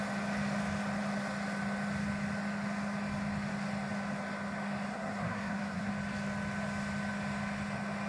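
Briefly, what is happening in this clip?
Claas Lexion 770 combine harvester running at work while cutting, a steady low drone with fainter high whines from the machinery. It fades gradually as the combine moves away.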